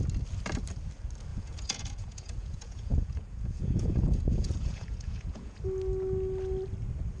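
Wind buffeting the microphone and choppy water slapping against a kayak's hull, with scattered knocks and clicks from a landing net and fishing gear being handled. A steady one-second tone sounds about five and a half seconds in.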